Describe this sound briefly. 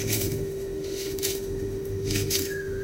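Hand squeezing a moist green gram mixture into a ball, heard as a string of faint, irregular crackles and squishes over a steady low hum.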